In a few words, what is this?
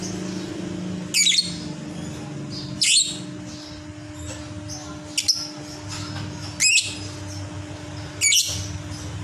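lovebird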